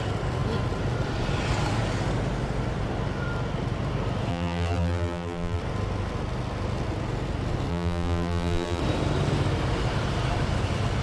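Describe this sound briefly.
Steady road noise of motor scooter traffic, with the continuous low hum of small scooter engines running along the road.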